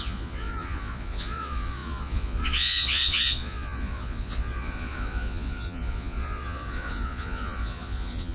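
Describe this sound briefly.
A woodpecker pecks at a tree trunk in slow, irregular light taps. Under it runs a steady high insect drone.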